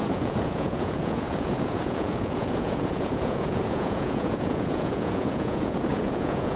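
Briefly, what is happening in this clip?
A jet boat under way, its engine running steadily, with wind buffeting the microphone; the noise stays even throughout.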